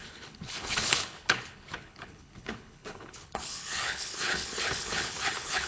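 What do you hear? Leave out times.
Charcoal stick scribbling on paper in quick back-and-forth strokes, in three long spells with short pauses between them. A couple of sharp taps fall between the spells.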